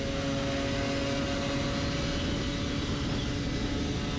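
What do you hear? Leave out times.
Moped engines running at steady cruising speed, heard from on board one of them, with a low wind rumble on the microphone.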